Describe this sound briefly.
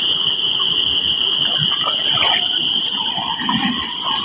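A chorus of frogs and insects over waterlogged fields after rain: a steady high-pitched trilling drone throughout.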